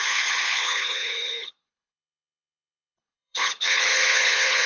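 Cordless drill-driver with a 3 mm hex bit backing out machine screws from a drag-chain bracket. The motor runs for under two seconds, its whine rising slightly in pitch. After a pause it gives a short blip, then runs again for about two seconds.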